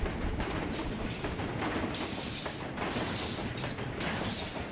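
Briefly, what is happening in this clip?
Freight train of Taki 43000-series tank wagons passing slowly, its wheels clacking steadily over the rail joints. Brief high-pitched wheel squeals come now and then.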